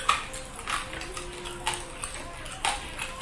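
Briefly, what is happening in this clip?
Close-up eating sounds of crisp fried tilapia, with scattered irregular crackles and clicks as it is pulled apart by hand and chewed.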